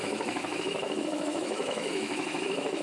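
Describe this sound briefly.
Cordless drill spinning a homemade drum sander, a rolling pin wrapped in 80-grit sandpaper, while it sands across a wooden board.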